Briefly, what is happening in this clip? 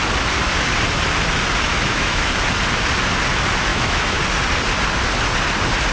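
Wind rushing over a camera mounted on the outside of a Tesla Model S at highway speed, mixed with tyre and road noise, as a steady loud hiss.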